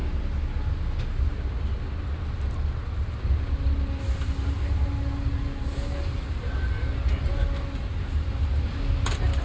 cologne, south, chlodwigplatz, baustelle &martinshorn - cologne, south, chlodwigplatz, baustelle & martinshorn
soundmap: cologne/ nrw
grossbaustelle chlodwigplatz nachmittags
project: social ambiences/ listen to the people - in & outdoor nearfield recordings